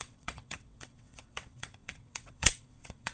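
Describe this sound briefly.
A tarot card deck being shuffled by hand.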